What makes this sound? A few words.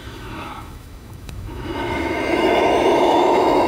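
breathing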